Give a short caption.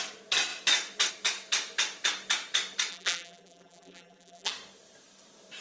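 Hand wire brush scrubbed fast over a hot steel bar on an anvil, clearing scale from the forging.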